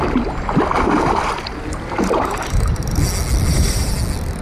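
Wind buffeting the microphone, with several short splashes of water in the first half or so as a hooked rainbow trout thrashes at the surface.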